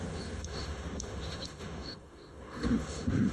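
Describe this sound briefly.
Honeybees buzzing steadily over the open frames of a hive.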